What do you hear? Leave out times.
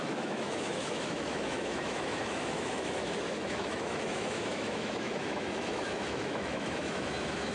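Long CSX freight train rolling past: a steady, loud rumble of wheels on rail with clickety-clack.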